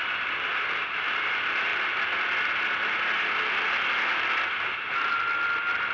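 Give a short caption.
Race-prepared Volkswagen Fusca (Beetle) air-cooled flat-four engine running at speed on a circuit, heard from inside the stripped cabin.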